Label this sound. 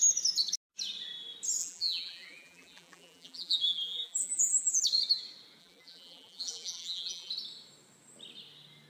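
birds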